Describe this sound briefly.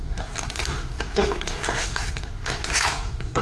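Plastic wrapper of a 2021 Score football card pack being torn open and crinkled by hand.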